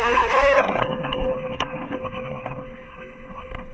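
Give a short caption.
Steady road and engine noise inside a car driving on a highway.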